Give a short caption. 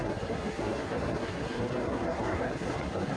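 Wind buffeting the microphone held out of a moving passenger train, over the steady running noise of the train on the track, with a few faint clicks.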